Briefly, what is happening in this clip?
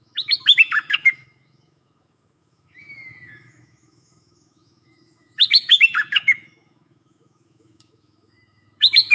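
Caged decoy bulbul singing.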